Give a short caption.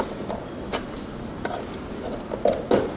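Scattered light plastic clicks and scratches of hands prying at the mirror glass of a Cadillac ATS-V side mirror.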